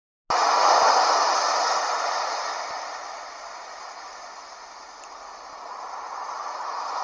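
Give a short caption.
Loud steady rushing hiss that swells and fades slowly.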